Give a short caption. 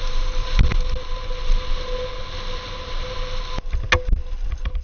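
Wind buffeting a helmet-mounted camera and the rattle of a bike on a rough dirt trail during a fast downhill, with occasional sharp knocks from bumps.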